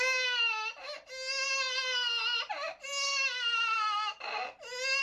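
A man imitating a baby crying through cupped hands: four long, high wails with short gasping breaths between them.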